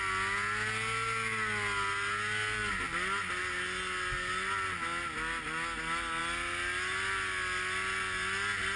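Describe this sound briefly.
Mountain snowmobile's engine running under load while side-hilling through deep snow. Its pitch wavers up and down with the throttle.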